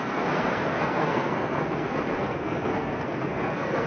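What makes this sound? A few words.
wind noise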